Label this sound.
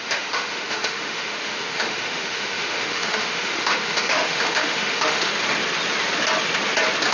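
crackling noise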